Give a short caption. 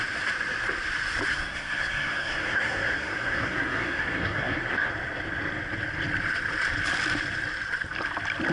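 Wind buffeting the microphone and water rushing past a windsurf board under sail, steady throughout.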